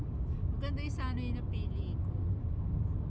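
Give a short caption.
Road and engine noise inside a moving car's cabin: a steady low rumble, with a woman's voice talking at times over it.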